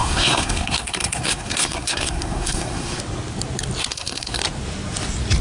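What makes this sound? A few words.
paper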